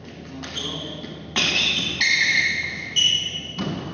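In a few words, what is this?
table tennis ball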